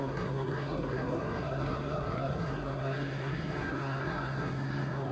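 Steady engine drone heard inside an aircraft cabin, a constant low hum over a broad rushing noise.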